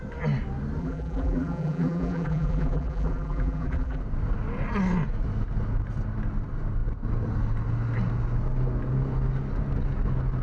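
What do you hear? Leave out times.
Car engine running and pulling uphill, heard from inside the cabin.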